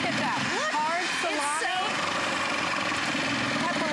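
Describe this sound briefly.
Electric motor of a NutriBullet Veggie Bullet slicer running steadily while it slices pepperoni.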